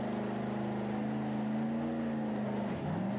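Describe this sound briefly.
Lifted Chevrolet Silverado mud truck on giant tractor-style tires revving hard as it churns through water and mud, with water splashing from the tires.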